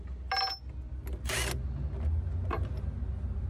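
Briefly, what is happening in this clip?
Clinks and knocks of steel tools and sockets against the feller buncher's steel saw disc and tooth bolts.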